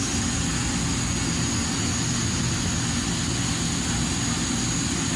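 Steady machine-shop background noise: a low mechanical hum under an even hiss, unchanging throughout.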